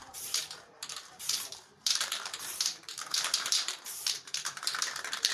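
Aerosol spray-paint can hissing in a series of short bursts, each lasting from about half a second to a second and a half, as paint is sprayed on in strokes.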